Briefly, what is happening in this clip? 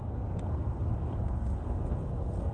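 Steady low rumble of a car heard from inside its cabin, with a few faint clicks.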